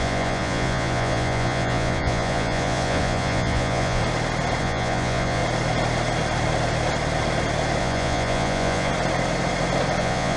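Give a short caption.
JCB Fastrac 3230's Cummins diesel engine running steadily at a constant pitch, with the hum of a working combine harvester mixed in.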